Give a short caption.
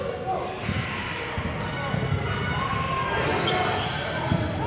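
Basketball dribbled and bouncing on a hardwood gym floor during game play, with players and coaches shouting. The sound echoes in a large gym.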